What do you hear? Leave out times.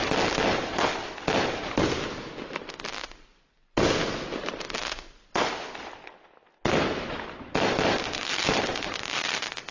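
Fireworks going off.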